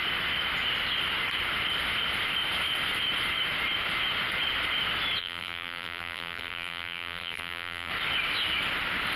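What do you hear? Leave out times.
Rural outdoor background: a steady high-pitched hiss of insects and birds.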